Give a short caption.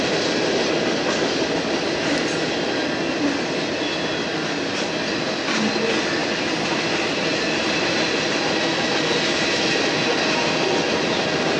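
Union Pacific manifest freight train's cars rolling past: a steady, continuous noise of steel wheels on the rails, with a few faint clicks.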